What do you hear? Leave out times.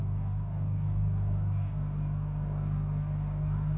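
Ford Bronco Raptor's twin-turbo V6 exhaust idling, with about five short throttle blips that rise and fall back to idle.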